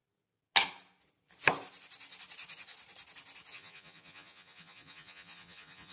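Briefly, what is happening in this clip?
A white cast disc rubbed by hand on dark sandpaper.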